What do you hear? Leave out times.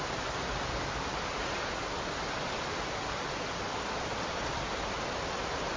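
Heavy rain pouring steadily: a dense, even hiss that does not change.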